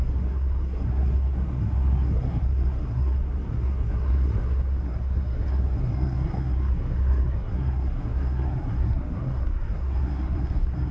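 Steady low rumble of a jet airliner's engines and cabin noise at taxi power, heard from inside the cabin.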